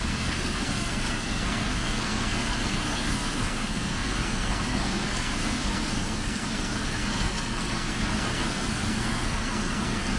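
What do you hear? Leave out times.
Bone-in chicken pieces frying in a commercial deep fryer, the hot oil bubbling and sizzling steadily, with a low rumbling hum underneath.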